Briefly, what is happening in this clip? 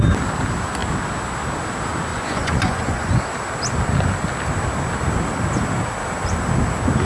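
Wind buffeting an outdoor camera microphone.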